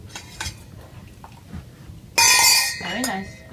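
Stainless steel dog bowl hit once with a sharp metallic clank about two-thirds of the way through, then ringing as it fades over about a second, as the dog drops an object into it. A few light taps come before it.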